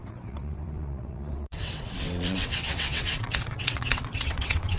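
Quick, rhythmic rubbing or scraping strokes on metal, about four or five a second, starting about two seconds in after a quieter stretch.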